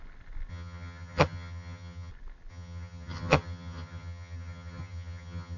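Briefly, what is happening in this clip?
Mountain bike rolling fast downhill on a gravel track: a steady rumble of tyres on loose stones and wind on the microphone, with about ten sharp clacks at uneven intervals as the bike jolts over bumps.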